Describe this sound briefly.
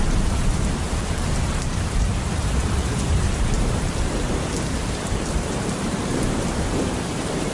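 Rain and thunderstorm ambience.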